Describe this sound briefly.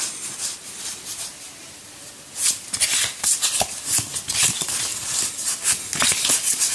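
Playing cards being sorted in the hand: irregular flicks, slides and snaps as cards are pulled out of a fanned hand and slipped back in.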